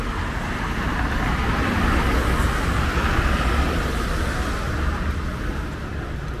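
Street traffic: a car passing close by, its tyre and engine noise swelling to a peak about halfway through and then fading, over a steady low rumble.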